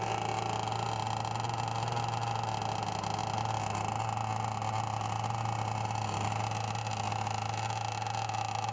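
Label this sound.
boat engine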